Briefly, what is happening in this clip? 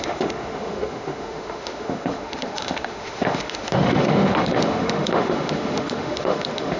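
Aerial fireworks bursting at a distance.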